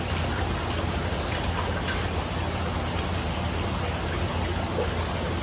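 Steady trickling and rushing of water circulating in a large saltwater aquarium, with a low steady hum underneath.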